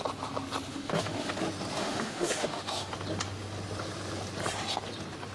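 Sewer inspection camera's push cable being pulled back by hand through the drain line: irregular light clicks and scuffs over a steady low hum.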